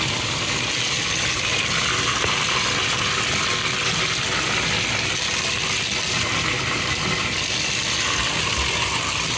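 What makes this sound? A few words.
running water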